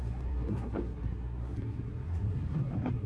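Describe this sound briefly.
Interior noise of a moving city bus: a steady low engine and road drone, with frequent short rattles and knocks.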